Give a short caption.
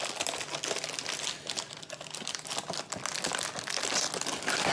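Cookie packaging being opened.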